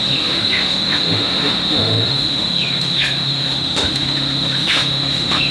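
Insects keeping up a steady high-pitched drone, with about five short falling bird chirps over it.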